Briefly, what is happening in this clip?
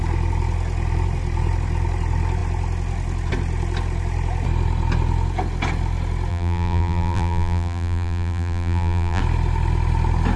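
Heavy engine idling steadily, an engine sound laid over plastic toy vehicles that make no engine sound of their own.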